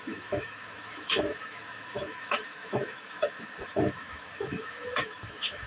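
Metal spoon clinking and scraping against a small steel bowl while ground spices, garlic and ginger are stirred with water into a paste: a dozen or so light, irregular clinks.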